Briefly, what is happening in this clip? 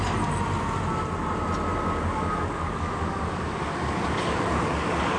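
Diesel locomotive of the Angelina & Neches River Railroad running at low speed while it moves a cut of tank cars, with a steady high whine that wavers in pitch.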